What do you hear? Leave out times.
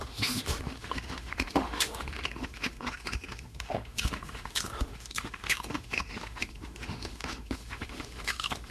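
Close-miked eating of sauce-covered barbecue rib meat: wet chewing and biting with frequent small crunches and clicks.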